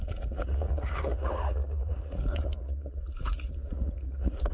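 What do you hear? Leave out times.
Underwater through a camera housing.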